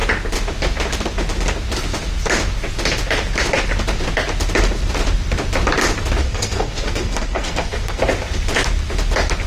Rain in Bangkok - Windows Closed
raining, raindrops, weather